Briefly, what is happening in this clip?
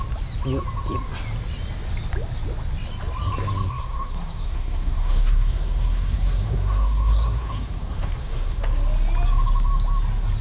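Birds calling.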